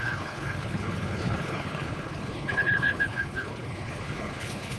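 Two runs of short, high whistled notes, the louder second run about halfway through and falling slightly in pitch, over a steady low background rumble.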